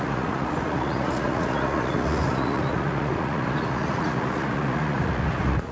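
Steady low rumble of outdoor background noise. About five and a half seconds in, a brief louder thump comes, and then the sound drops to a quieter room tone.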